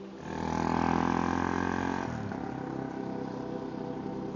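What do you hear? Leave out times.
Suzuki DRZ400 single-cylinder four-stroke dual-sport motorcycle engine running.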